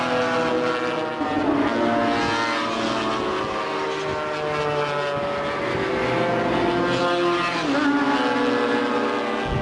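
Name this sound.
scooter engine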